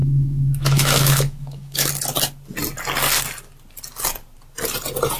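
Clear plastic bag crinkling and rustling in irregular bursts as it is handled, over a low steady hum that fades out about one and a half seconds in.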